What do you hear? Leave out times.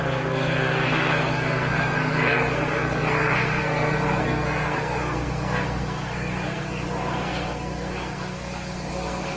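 A steady engine drone that fades slowly away, as from a motor vehicle or aircraft passing at a distance.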